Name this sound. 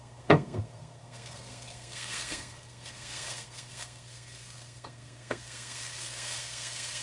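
plastic bag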